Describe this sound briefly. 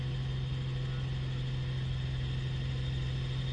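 Helicopter engine and rotor running steadily, heard inside the cabin: a constant low drone with a thin high whine above it.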